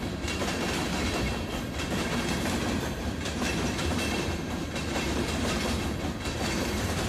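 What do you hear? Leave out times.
Freight train of open-top aggregate cars rolling past at a grade crossing: a steady, loud rumble of wheels on rail, broken by repeated clacks as wheelsets pass over rail joints.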